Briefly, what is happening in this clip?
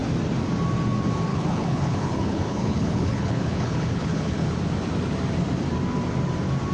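Ex-JR East 205 series electric commuter train approaching, heard as a steady, unbroken noise.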